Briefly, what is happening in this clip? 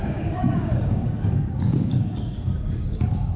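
Basketball dribbled on a hardwood gym floor, a run of repeated bounces, with indistinct players' and spectators' voices echoing in the large hall.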